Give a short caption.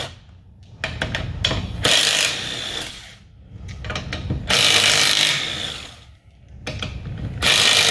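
Harbor Freight Earthquake 3/8-inch impact wrench with a 22 mm socket hammering on van lug nuts torqued to 140 foot-pounds, one nut after another.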